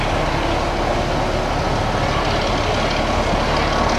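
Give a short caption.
Heritage passenger train running slowly, heard from an open carriage window.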